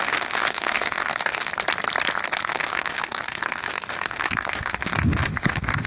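Crowd applauding, many hands clapping at once; the clapping thins out near the end.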